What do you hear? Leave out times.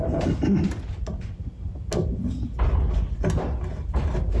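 Oliver 550 tractor hood being set down and shifted into place on the tractor by hand, giving a scattering of light knocks and scuffs.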